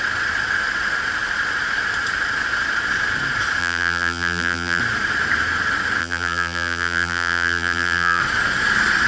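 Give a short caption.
Road traffic heard through a bicycle-mounted camera.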